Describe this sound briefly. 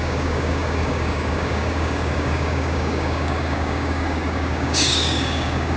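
A vehicle engine idling close by, a steady low drone over street noise.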